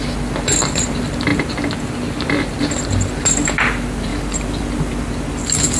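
A cat batting and grabbing at a pom-pom wand toy, giving three short bursts of sharp clicks and light jingling: about half a second in, around three and a half seconds in, and near the end.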